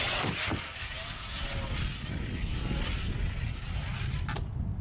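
Traxxas Sledge RC monster truck on 8S power launching at full throttle, its 1250 kV brushless motor giving a brief loud whine that falls quickly about half a second in. Heavy wind rumble on the microphone, a couple of sharp clicks near the end, then the sound cuts off abruptly.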